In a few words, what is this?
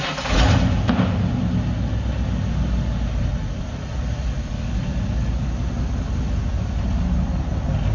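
truck engine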